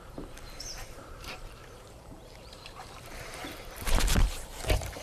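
Low outdoor background, then three sharp knocks close to the microphone near the end: two loud ones in quick succession and a softer one just after.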